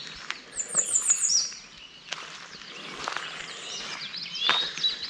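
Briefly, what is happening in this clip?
Footsteps on a trail, irregular crunching steps, with songbirds singing.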